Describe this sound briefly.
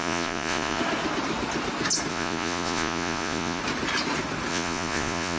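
Trailer concrete mixer pump running steadily while mixing and pumping concrete, its engine and machinery giving an even mechanical din. A few sharp clicks sound over it.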